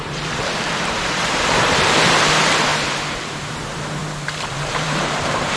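Small waves washing onto the beach, swelling to a peak about two seconds in and easing off, with wind on the microphone.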